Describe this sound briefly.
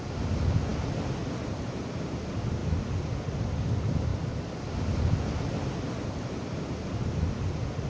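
Swollen river rushing through white-water rapids over rocks.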